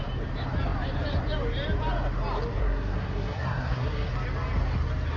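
A car engine idling with a steady low rumble, while people talk in the background.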